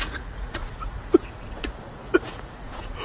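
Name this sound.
gunshot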